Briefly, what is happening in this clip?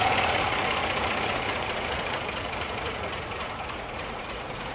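Bus engine running as the bus draws near and goes by.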